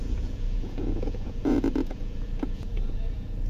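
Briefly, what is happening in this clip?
Light plastic clicks, scrapes and rustles from a wiring connector being pushed by hand onto an airbag control module.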